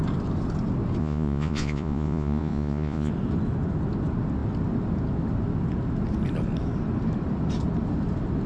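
Steady low rumble of airliner cabin noise, the engine and airflow drone heard from a passenger seat, with a couple of faint clicks.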